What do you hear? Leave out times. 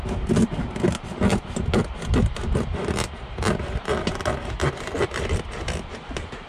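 Utility knife slicing through a heavy floor mat in many short, uneven strokes, with the mat scraping and rubbing as it is held and cut.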